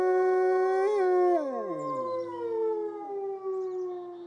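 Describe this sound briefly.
Two wolves howling together. One long, steady low howl is held throughout.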